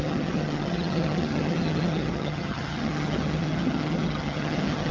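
Wheel loader's diesel engine running steadily under load as its plow blade pushes through deep snow: a constant engine hum over a loud rush of noise.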